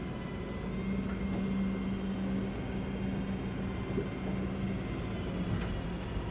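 Rollback tow truck's engine running with the bed hydraulics working, a steady hum over a broad rumble that fades about two-thirds of the way through. A sharp clunk near the end.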